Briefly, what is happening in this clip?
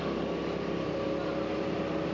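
Motorcycle engine running steadily.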